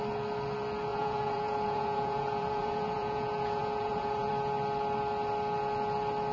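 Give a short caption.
A steady hum made of several held tones, one clearly strongest.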